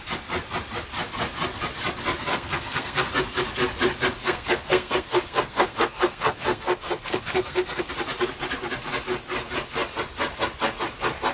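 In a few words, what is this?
steam locomotive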